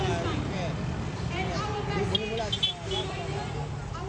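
Indistinct voices over the steady low rumble of passing road traffic, cars and motorcycles.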